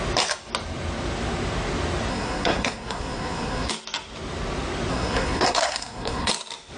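Several sharp clicks as a magnetic key case snaps onto a refrigerator's steel surface and is pulled off again, some clicks coming in quick pairs.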